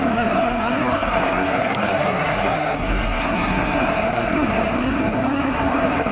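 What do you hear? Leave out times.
Onboard sound of a small open-wheel sprint race car's engine running hard at high revs, lap after lap.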